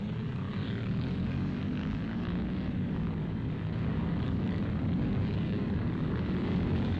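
A pack of 350 cc motocross motorcycles running together in one dense, continuous engine drone as the field gets away from a mass start, swelling in the first half-second and then holding steady.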